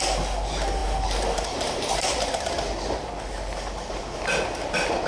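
Two sharp cracks about two seconds apart, then a quick run of light clicks and taps near the end, the sounds of an airsoft skirmish heard from inside a small wooden building.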